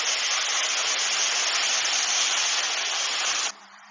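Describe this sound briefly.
Heavy wind-driven rain in a severe storm: a loud, steady rushing hiss.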